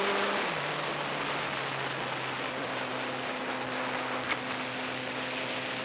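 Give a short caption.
Motorcycle engine accelerating hard through the gears under a steady rush of wind noise.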